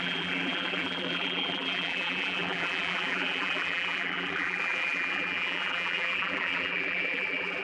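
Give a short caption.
SEPECAT Jaguar jet engines (twin Rolls-Royce Turbomeca Adour turbofans) running at high power, a steady high two-tone whine over a continuous rush of jet noise.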